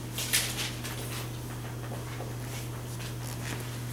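Dry-erase marker squeaking in short strokes on a whiteboard, the loudest stroke about half a second in, over a steady low hum.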